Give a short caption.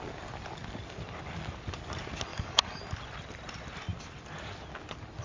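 Cutting horse's hoofbeats, irregular thuds and scuffs in the soft arena dirt as it moves with a cow.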